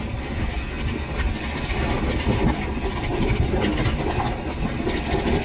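Pivot Switchblade mountain bike rolling fast down a rough dry dirt trail: tyres rumbling over the ground and the bike rattling over bumps, with a steady low rumble and irregular jolts.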